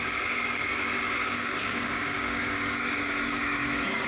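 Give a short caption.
Delapena vertical honing machine running while rough-honing a hydraulic cylinder barrel with 80-grit stones.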